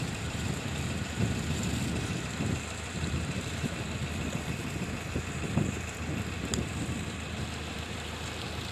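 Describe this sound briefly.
Motor boat's engine running steadily.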